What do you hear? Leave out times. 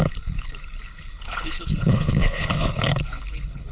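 Paddle strokes and water sloshing along the hull of a small outrigger canoe being paddled, coming in uneven surges.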